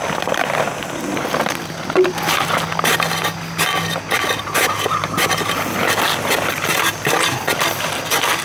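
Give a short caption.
Irregular crackles, scrapes and light knocks of dry leaf litter and soil being stepped on and worked through on the forest floor. Insects shrill faintly and steadily behind it.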